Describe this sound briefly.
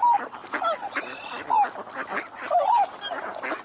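Swans calling: a quick run of short honking calls.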